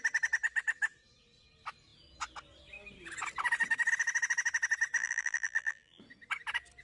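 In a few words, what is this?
laughingthrush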